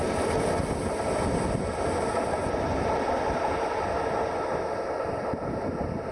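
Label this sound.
train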